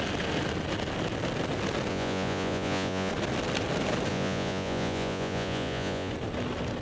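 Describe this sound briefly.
Wind rushing over a camera on a moving motorcycle, with the motorcycle's engine running underneath.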